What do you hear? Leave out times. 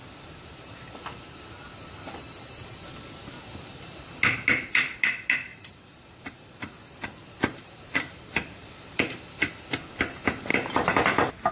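A hand tool chopping into wood on a wooden block.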